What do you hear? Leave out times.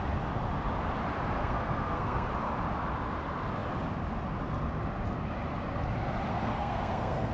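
Road traffic noise: a continuous rumble of vehicles on a busy highway, with several swells as vehicles pass.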